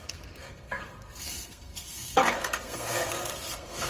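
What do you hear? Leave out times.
Irregular light clinks, knocks and scraping, like hard objects being handled.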